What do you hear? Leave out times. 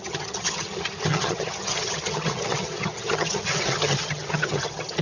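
Wooden Hankins surf rowboat under oars on choppy sea: water washing along the hull and wind on the microphone, with occasional knocks and clatters.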